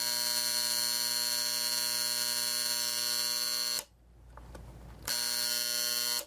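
Mechanical alarm buzzer of a 1950s Westclox Moonbeam electric alarm clock going off: one steady buzz of about four seconds, then after a short gap a second buzz of about a second, each stopping suddenly.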